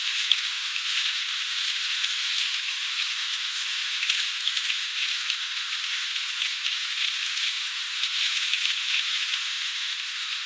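Steady crackling hiss of water, thick with fine ticks like drops or a trickle. It cuts off suddenly near the end.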